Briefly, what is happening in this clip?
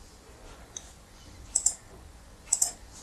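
Computer mouse button clicks, faint.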